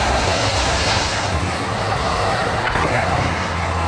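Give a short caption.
Steady street traffic noise: a continuous hiss like tyres on a wet, slushy road, over a low hum.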